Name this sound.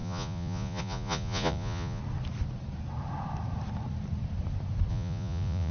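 clicks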